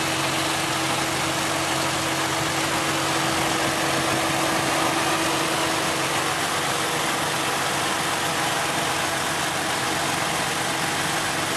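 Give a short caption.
2010 Ford Mustang's 4.0-litre SOHC V6 idling steadily, heard close up over the open engine bay.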